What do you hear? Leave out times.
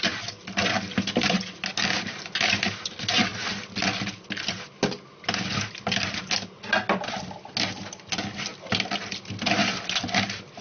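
Raw chicken wings worked by hand with salt in a plastic bowl in a stainless-steel sink: irregular squelching, rubbing and clicking.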